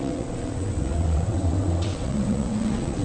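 Dance shoes and high heels stepping and pivoting on a hardwood floor, with two sharp clicks, over faint low held tones in the background.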